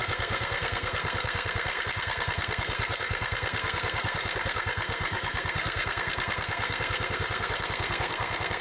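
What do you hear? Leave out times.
Royal Enfield Twinspark 350 single-cylinder engine idling steadily just after starting, heard close up at the engine.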